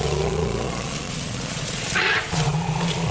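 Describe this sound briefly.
African elephants in the herd vocalising: repeated low rumbles.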